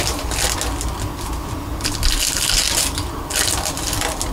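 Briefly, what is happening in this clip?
2021 Panini Phoenix football card packs' foil wrappers being torn open and crinkled by hand, one pack after another.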